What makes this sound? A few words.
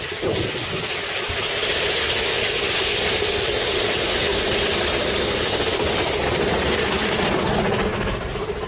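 steam train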